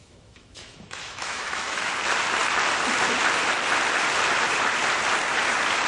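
Audience applauding at the end of a concert band's piece: a few scattered claps about half a second in swell into full, steady applause, which cuts off suddenly near the end.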